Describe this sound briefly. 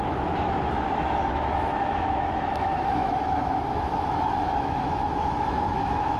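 Interior running noise of an SMRT C151 metro train between stations: a steady rumble of wheels on rail with a constant mid-pitched whine over it.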